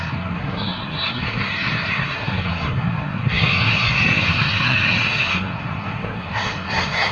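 Small electric gear motors of a homemade wooden RC tractor whirring in spurts as it drives and turns. The whine wavers in pitch and is loudest about three and a half to five and a half seconds in.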